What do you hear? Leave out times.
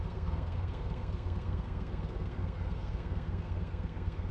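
Clark diesel forklift engine running steadily with an even low throb, with no change in pace.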